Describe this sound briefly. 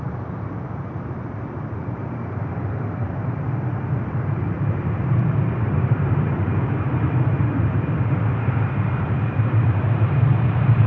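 Large jet airliner's engines approaching and passing close by.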